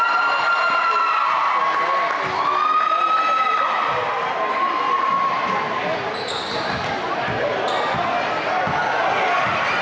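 Basketball game in a gym: a ball dribbled on the hardwood court, with repeated thumps in the second half, under a din of voices. Several drawn-out shouts come in the first half.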